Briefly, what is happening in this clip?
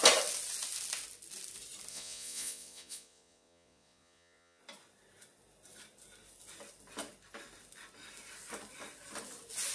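Batter crepe sizzling on a hot iron tawa.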